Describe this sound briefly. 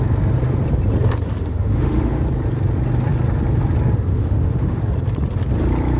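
Off-road vehicle driving along a rough dirt and gravel track.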